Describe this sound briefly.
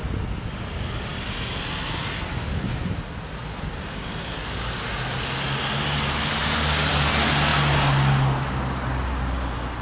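Street traffic: a motor vehicle passes close by.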